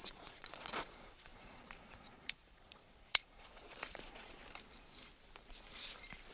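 Carabiners and climbing hardware on a harness clinking against each other and the rope, with rope and clothing rustling during a hand-over-hand descent of a fixed rope. Two sharp metal clicks stand out near the middle, just under a second apart, the second the loudest.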